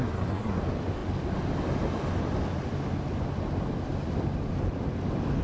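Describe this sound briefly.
Large sportfishing yacht running past at speed: a low, steady engine hum under the rushing wash of its wake and the sea, with wind on the microphone.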